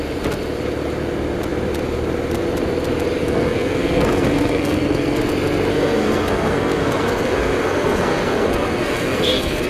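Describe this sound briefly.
BMW motorcycle engine running while riding through town, heard from the rider's position, with road and wind noise. Its pitch shifts as the bike speeds up and slows in traffic.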